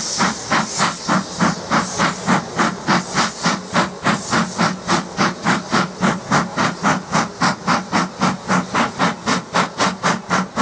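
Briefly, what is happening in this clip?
Saddle-tank steam locomotive hauling a goods train.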